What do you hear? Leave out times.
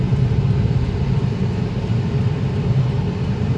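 Steady low rumble of a moving car's engine and tyres, heard from inside the cabin.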